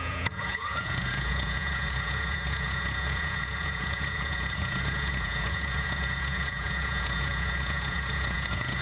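Electric motors of a FIRST robotics competition robot, heard from on board: a sharp click about half a second in, a short rising whine as they spin up, then a steady whine as the robot shoots basketballs.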